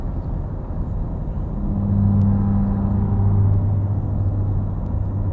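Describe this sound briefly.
Steady low vehicle rumble heard from inside a car's cabin.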